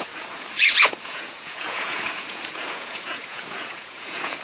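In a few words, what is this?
dog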